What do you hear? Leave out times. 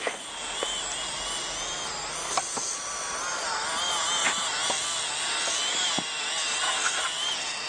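Reely 1/24 micro crawler RC car's small electric motor and gears whining as it drives through snow, the pitch rising and falling with the throttle, with scattered clicks.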